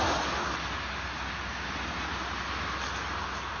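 Steady rumble and hiss of road traffic, even in level with no distinct events.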